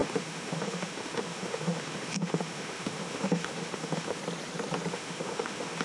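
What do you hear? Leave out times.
Rain pattering on the lake surface and the boat: a steady hiss with scattered sharp drips and taps.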